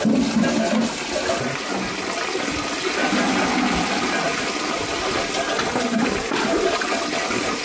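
Water running steadily as a plastic bucket is filled from a barrel, with a few sharp knocks of the bucket against the barrel.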